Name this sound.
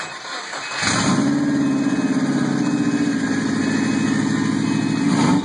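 car engine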